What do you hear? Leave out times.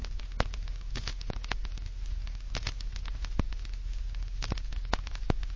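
Continuous, irregular crackling and popping over a steady low hum.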